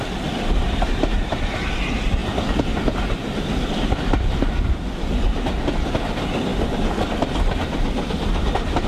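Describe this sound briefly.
The two steam locomotives at the head of the train, A4 Pacific 60007 Sir Nigel Gresley and Britannia-class 70000 Britannia, working the train, heard from a carriage window behind them. Their exhaust and the clickety-clack of the coaches' wheels over the rail joints make a steady, loud noise.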